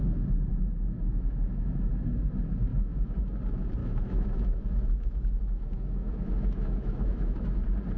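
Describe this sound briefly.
Automatic car wash heard from inside the car: rotating brushes and hanging cloth strips scrubbing over the body and windshield, a loud, steady low rumble.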